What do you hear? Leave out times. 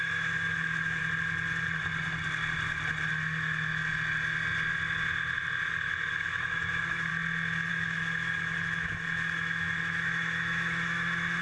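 Motorcycle engine running at a steady cruising speed, its pitch holding nearly constant, mixed with wind rush and road noise from riding.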